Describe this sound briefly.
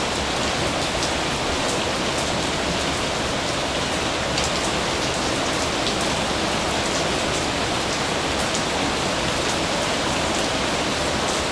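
Steady rain falling on a surface, with scattered small drip-like ticks.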